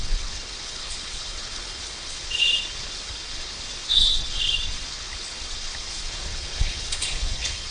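A few faint computer mouse clicks against quiet room noise.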